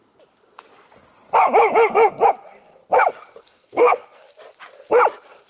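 A dog barking: a quick run of about five barks about one and a half seconds in, then three single barks roughly a second apart.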